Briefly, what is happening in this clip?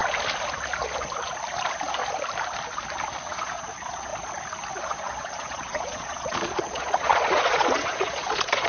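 Shallow river flowing, with repeated splashing and dripping as clothes are scrubbed and rinsed in it and a wet cloth is lifted out, water pouring off it.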